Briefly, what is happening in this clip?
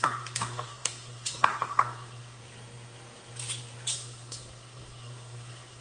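Kitchen dishes and utensils knocking and clinking at irregular intervals as boiled cassava is peeled and handled, over a steady low hum.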